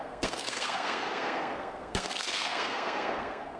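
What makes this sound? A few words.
rifle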